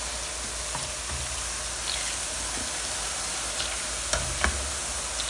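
Boondi (drops of gram-flour batter) deep-frying in hot ghee, giving a steady sizzle as a plastic spatula stirs them round the pan. There are a couple of light knocks about four seconds in.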